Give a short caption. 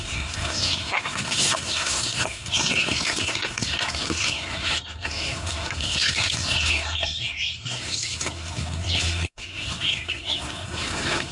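High, short chirping calls now and then over scattered clicks and rustling.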